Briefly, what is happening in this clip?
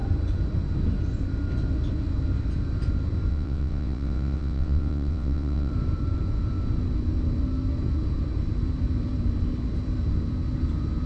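BLS MUTZ RABe 515 double-deck electric multiple unit running along the line, heard from the driver's cab: a steady rumble of wheels on rail with a faint whine from the electric traction drive, slowly sinking in pitch.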